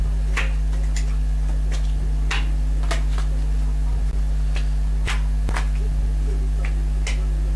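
Playing cards being flicked out of a deck one after another in boomerang card throws, giving about ten sharp snaps at irregular intervals. A steady low electrical hum runs underneath.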